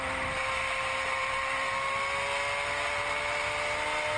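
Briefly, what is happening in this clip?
2006 Suzuki GSX-R1000's inline-four engine under way at speed, its note climbing steadily under throttle and dropping sharply several times, with heavy wind rush over a helmet-mounted camera.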